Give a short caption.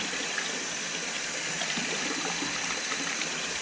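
A stream of water draining from an opened fitting on a steam boiler's control piping, splashing steadily into a bucket partly full of muddy water.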